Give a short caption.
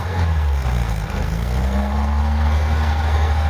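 MGB engine heard at the exhaust tailpipe, idling on freshly tuned carburettors.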